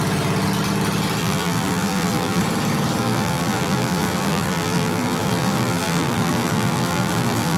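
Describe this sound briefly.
A homemade dual-engine go kart's 212cc Tillotson single-cylinder four-stroke engines idling steadily.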